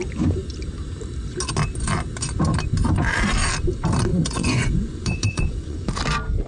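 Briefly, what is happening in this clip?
Cookware clattering and clinking: many short metal and glassy knocks scattered throughout, over a steady low rumble.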